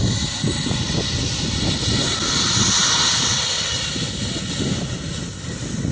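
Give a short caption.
Model jet turbine in a radio-controlled BAE Hawk running as the model taxis, its high whine rising and falling in pitch with the throttle over a steady rush of exhaust noise.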